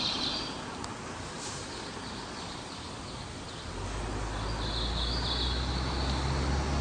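Outdoor ambience with a high, even trill twice, at the start and about two-thirds of the way in, and a low engine rumble that sets in about halfway and grows steadily louder as a vehicle approaches.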